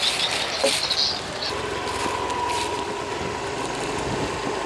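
Motor scooter's small engine running as it rides along, settling into a steady hum about two seconds in. A single short click comes near the start.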